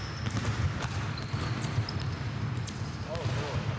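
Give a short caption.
Basketballs bouncing on the court during shooting practice in a large arena, many irregular knocks, with short high squeaks and players' voices in the background.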